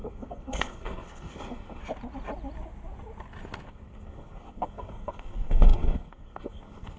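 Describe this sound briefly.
Domestic hens clucking around freshly spread feed, with scattered small clicks and rustles.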